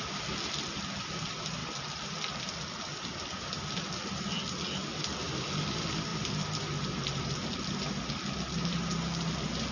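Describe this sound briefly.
Heavy tropical rain pouring down onto a street and pavement in a steady downpour, with engines of passing motorbikes and cars on the wet road underneath.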